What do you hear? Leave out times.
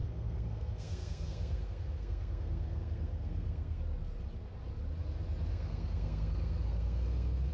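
Scania N230UD double-decker bus under way, heard from inside on the upper deck: its five-cylinder diesel engine and drivetrain rumble steadily, with a whine that rises and falls in pitch as the bus speeds up and slows.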